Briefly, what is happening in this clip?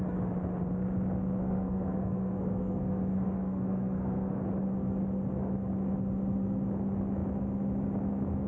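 Sea-Doo personal watercraft running at a steady cruising speed: the engine and jet pump give a constant drone, over the rush of water spraying off the hull.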